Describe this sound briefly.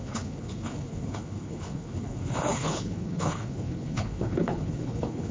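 Close-miked eating sounds: a spoon and chopsticks clicking and scraping in a glass bowl.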